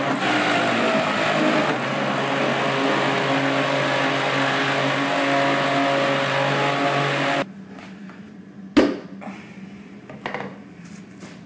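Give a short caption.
High-powered countertop blender motor running loudly, pureeing a jar full of whole peeled bananas, its whine rising and falling in pitch as the load changes.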